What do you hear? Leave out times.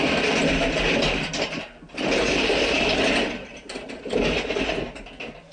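Steel castors of a hydraulic engine crane, loaded with a hanging engine, rolling and grinding over a tiled floor as it is pushed.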